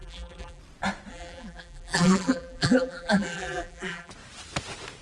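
A young man coughing and groaning in several short bursts, the loudest between about two and three and a half seconds in.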